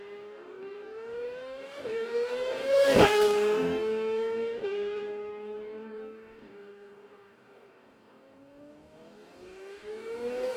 Jacksons Ln, Scarborough, UK - Gold Cup 2020 ...
Gold Cup 2020 ... 600 odds practice ... dpa bag MixPre3 ...
September 2020